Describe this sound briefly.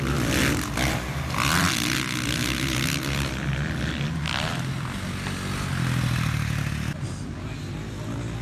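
Motocross dirt bike engines racing past, repeatedly revving up and dropping back as the riders accelerate, shift and jump.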